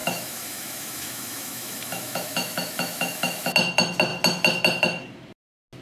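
Small hammer tapping a metal bar on a bench block, working a hammered texture into it. There are two ringing strikes at the start, a short pause, then a quick run of light metallic taps, about five a second, from about two seconds in. The sound cuts out briefly near the end.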